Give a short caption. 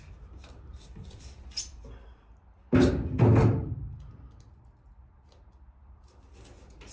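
A wooden batten being handled and knocked against the insulated hull wall: a series of separate wooden knocks and thuds.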